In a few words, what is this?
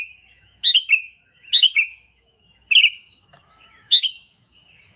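bulbul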